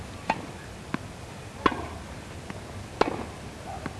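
Tennis ball struck back and forth by rackets in a doubles rally: about half a dozen sharp pocks, some coming quickly in succession, over the steady hiss of an old film soundtrack.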